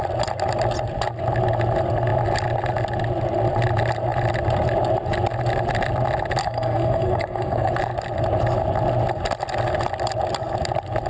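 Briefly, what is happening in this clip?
A vehicle riding a rough dirt trail, heard from a camera mounted on it: a steady drone with frequent clatters and knocks from the bumps.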